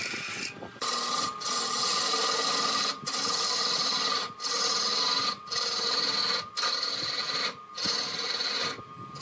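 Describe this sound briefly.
A turning tool scraping and cutting wood spinning on a wood lathe, with a steady whine running underneath.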